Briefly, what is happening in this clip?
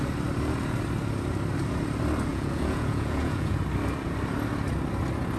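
ATV engine running steadily while riding, a constant rumble with a hiss over it that neither rises nor falls.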